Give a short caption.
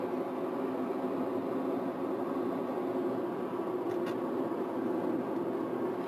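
Steady drone of a car driving at highway speed, heard from inside the cabin.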